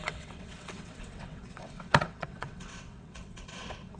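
Small sharp clicks and taps of metal tweezers and sticker paper being handled, as a logo sticker is peeled from its backing sheet, the loudest tap a little past two seconds in. A soft papery rustle follows near the end.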